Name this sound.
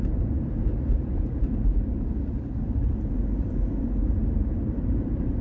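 car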